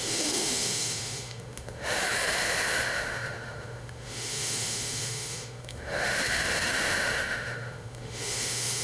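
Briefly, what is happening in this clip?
A woman's slow, deep, paced breathing, close to a body-worn microphone.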